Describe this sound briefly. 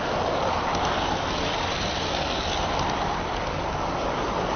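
Large-scale garden model train rolling along its track with the camera riding on board: a steady rattle of wheels on rails.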